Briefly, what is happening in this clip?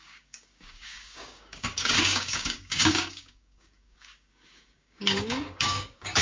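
Kitchenware clattering while a dishwasher is unloaded.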